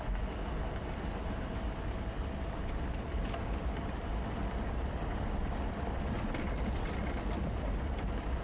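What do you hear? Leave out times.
Car driving on a gravel road, heard from inside the cabin: a steady tyre and road rumble with scattered sharp ticks of gravel against the body.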